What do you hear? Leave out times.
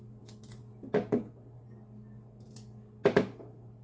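Chef's knife cutting through fresh broccoli stems held in the hand.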